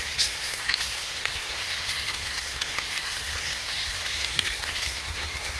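Bicycle tyres rolling over a dirt and gravel forest track: a steady hiss full of small crackles and ticks from grit under the tyres, with a low rumble of wind on the microphone.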